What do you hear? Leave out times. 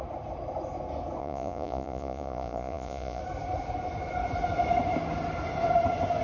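C151B electric MRT train approaching and running past close by, its wheel and running noise growing steadily louder.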